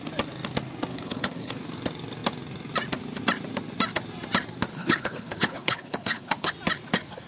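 Sharp rhythmic taps, about three a second and coming closer together in the second half, over a steady low hum of street traffic.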